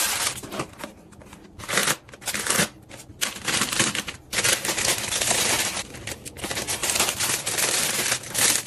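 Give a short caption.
Plastic and foil freezer bags being handled, a crinkling rustle that comes and goes.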